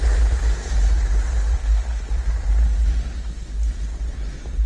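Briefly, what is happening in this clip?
Wind buffeting the body-mounted camera's microphone as it skis downhill, a heavy steady rumble, with the skis hissing over packed snow.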